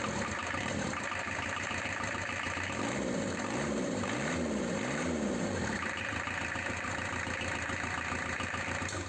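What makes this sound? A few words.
diesel engine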